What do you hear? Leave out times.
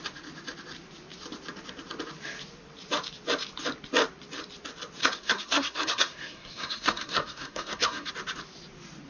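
Wooden stylus scratching the black coating off a scratch-art paper sheet in runs of quick, short strokes, with a few brief pauses between runs.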